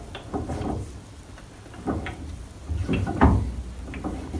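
Irregular metallic clicks and knocks as a lathe chuck is turned by hand to unscrew it from the threaded spindle nose of a Myford Super 7, with a louder knock about three and a half seconds in.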